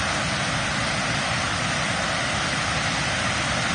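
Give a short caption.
Floodwater rushing steadily through the arched openings of a low concrete dam and churning into whitewater below: the river is running in flood after heavy rain.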